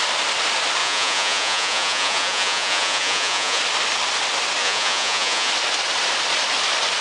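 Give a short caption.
Mountain stream rushing over rocks and a low weir, whitewater making a steady hissing rush with no let-up.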